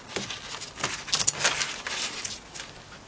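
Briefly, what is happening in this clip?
Bedlington whippet puppies squirming and nursing against their mother.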